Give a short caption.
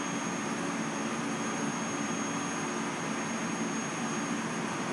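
Running noise of a JR Central 373 series electric multiple unit heard from inside the passenger car: a steady noise of wheels on rail and running gear. A thin, high, steady tone sits over it.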